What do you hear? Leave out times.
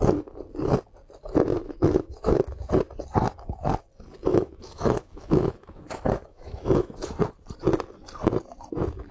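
Hard ice being bitten and chewed: a dense, irregular run of sharp cracks and crunches as pieces are bitten off a moulded block of ice and ground between the teeth.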